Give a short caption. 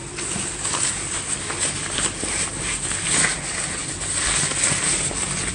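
Thin fabric of a Xiaomi Runmi 90 Point packing cube rustling and crinkling faintly in many quick, irregular crinkles as hands fold it and stuff it into its own pouch.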